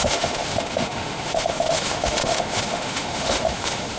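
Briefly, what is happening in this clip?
Irregular clicks, knocks and rustles of someone moving about in a patrol SUV's driver's seat and climbing out.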